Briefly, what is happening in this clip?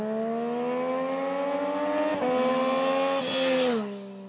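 Yamaha MT-09's inline three-cylinder engine through an Akrapovič titanium exhaust with the dB killer removed, making two fly-bys. Each time it accelerates up through the gears toward the microphone, its pitch drops sharply as it passes, and the note fades as it rides away.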